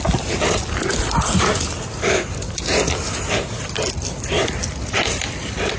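A Newfoundland dog tugging on a braided rope toy, making short, irregular dog noises as it pulls.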